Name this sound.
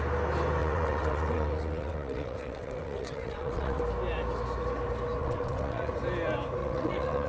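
bus engine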